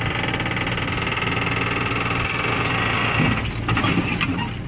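Diesel engine of an L&T Case backhoe loader running steadily, heard from inside its cab, with a harsher higher-pitched noise over it that drops away about three seconds in.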